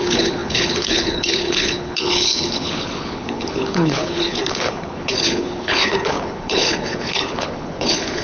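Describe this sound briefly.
A steel spoon scraping and clinking against a small kadai as ingredients are stirred.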